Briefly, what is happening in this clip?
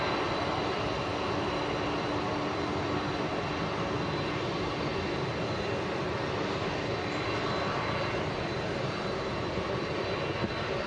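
Boeing 747-400D jumbo jet's four turbofan engines at taxi power: a steady jet rush with a high whine held on one pitch, growing slightly fainter as the aircraft taxis away.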